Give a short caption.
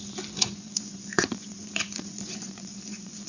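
Pressed gym chalk crumbling in a bare hand as it is squeezed, giving scattered small crisp crackles and soft crunches.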